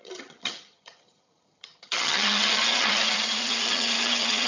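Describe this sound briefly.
A few light knocks.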